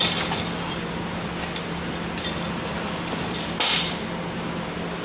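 Steel scissor frame of a pop-up canopy tent being pulled open, its trusses and legs clinking and rattling against each other. One much louder metal clank about three and a half seconds in rings briefly.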